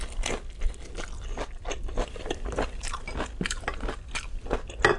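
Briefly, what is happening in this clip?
Crunching and chewing of a crisp fried vegetable spring roll (lumpia): a steady run of irregular crackles as the wrapper breaks.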